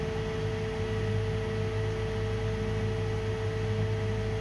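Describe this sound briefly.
Electric motor running on a variable frequency drive: a steady, even hum with a constant high whine over it. It is running on low drive voltage, apparently overloaded.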